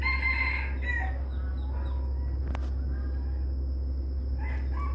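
F3 junglefowl-cross rooster crowing once, a short crow of about a second at the start. A fainter crow begins near the end.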